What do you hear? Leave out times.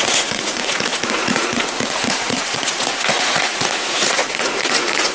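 Fingertips and nails tapping and scratching on the cover of a thick Japanese dictionary held close to the microphones: a fast, uneven run of crisp taps and scratches.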